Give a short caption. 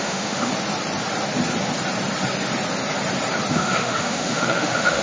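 Diesel shunting locomotive rolling slowly over a road level crossing.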